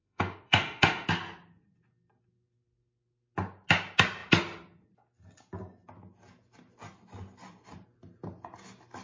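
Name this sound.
hand saw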